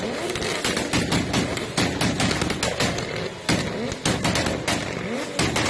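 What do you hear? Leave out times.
Modified car's exhaust firing rapid, loud pops and bangs as the engine is revved, spitting flames from the tailpipe.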